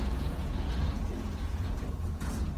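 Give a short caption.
Kone traction elevator car setting off upward: a steady low rumble of the car in motion.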